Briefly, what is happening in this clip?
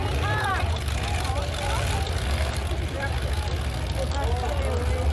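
Demolition-derby pickup truck engines running with a steady low rumble as the trucks drive onto the dirt arena, over the chatter of a grandstand crowd.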